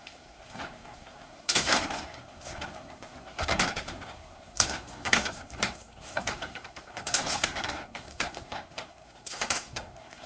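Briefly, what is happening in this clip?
Metal fork and spatula scraping and clinking against a stainless steel sauté pan as stir-fried pancit canton noodles, vegetables and meat are tossed.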